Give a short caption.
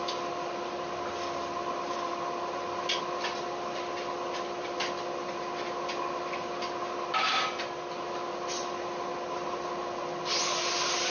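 Steel bars clanking now and then as they are handled, over a steady machine hum.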